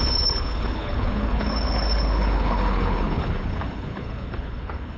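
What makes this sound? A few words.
motor vehicle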